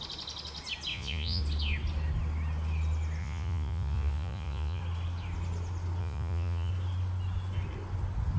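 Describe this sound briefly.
A songbird singing three phrases, each a fast trill of repeated notes ending in a quick falling flourish.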